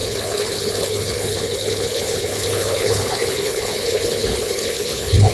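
Tomato and onion stew simmering in a clay pot over a wood fire, a faint steady bubbling.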